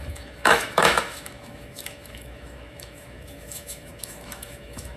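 Utensils working marinade onto raw steaks in an aluminium foil tray: two short, loud scraping sounds about a second in, then only faint soft dabbing and tapping as a basting brush spreads the marinade.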